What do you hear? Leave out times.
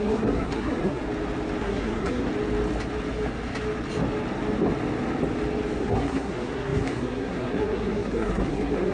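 Steady engine hum from moored purse-seine fishing boats, holding several even tones.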